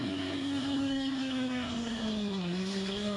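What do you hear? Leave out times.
Turbocharged diesel pickup at full throttle pulling a weight-transfer sled, its engine held at high revs.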